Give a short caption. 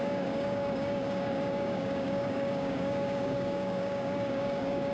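Caterpillar 140G motor grader's diesel engine running steadily while it grades, with a strong steady whine over the engine note.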